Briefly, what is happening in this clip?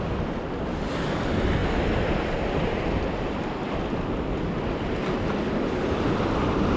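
Sea waves washing onto the beach, with wind buffeting the microphone in gusts.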